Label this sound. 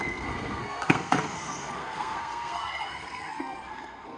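fireworks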